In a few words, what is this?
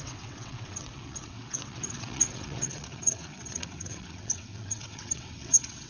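animal chirps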